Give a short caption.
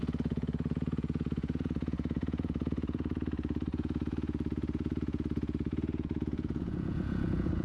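Motocross dirt bike engine running hard.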